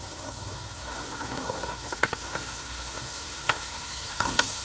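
Sliced onion, celery and red bell pepper sizzling in hot oil in a frying pan as they are stirred, with a steady hiss and a few sharp taps and scrapes of the spatula against the pan about two seconds in and again near the end.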